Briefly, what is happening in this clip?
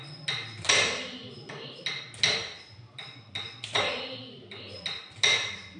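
The beat of a classical Indian dance class being struck out: sharp strikes with a ringing tone.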